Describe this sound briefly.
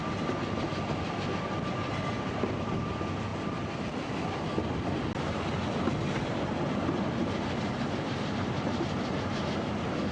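Narrow-gauge steam train running steadily, heard from an open coach: a continuous rumble of the coaches with wheels clicking over the rails.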